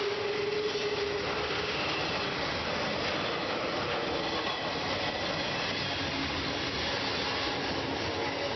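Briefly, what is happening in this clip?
Container freight train rolling past, a loud, continuous rumble of wagons with clickety-clack from the wheels. A squealing tone from the wheels swells and fades several times.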